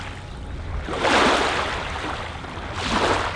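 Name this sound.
lapping waves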